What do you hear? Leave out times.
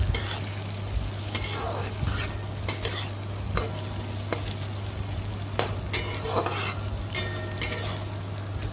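Flat metal spatula scraping and clacking against a metal kadhai as fried onions and crushed garlic are stirred in hot oil, with sizzling.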